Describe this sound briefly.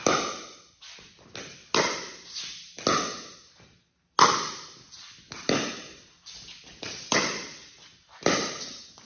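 Pickleball rally with Paddletek Tempest paddles.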